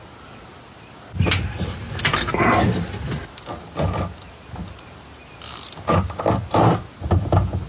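Ratchet and socket on the oil drain plug of a Kawasaki Teryx 750, clicking in quick runs, with metal tools clinking. The clicking starts about a second in and comes in irregular bursts.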